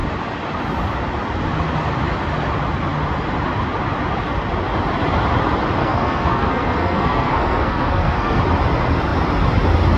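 Steady city traffic noise: a continuous hiss and rumble of passing vehicles, growing a little louder in the second half.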